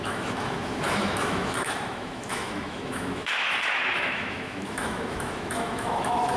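Table tennis rally: the ball clicking sharply off the paddles and the table in a back-and-forth run of hits. A louder burst of noise breaks in about three seconds in.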